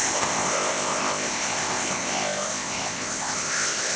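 Scania coach's diesel engine running steadily as the bus pulls away down the street, with voices faintly under it.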